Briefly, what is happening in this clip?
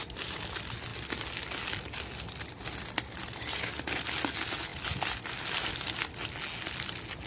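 Busy crinkling and rustling handling noise from a plastic hummus tub and a metal spoon scraping hummus into a bowl, with many small scrapes and clicks.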